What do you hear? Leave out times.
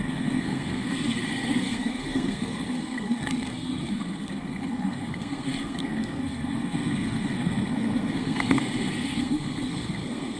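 Steady, muffled low rushing of underwater noise picked up through a GoPro Hero 2's sealed housing.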